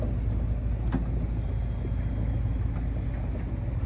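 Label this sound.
backhoe loader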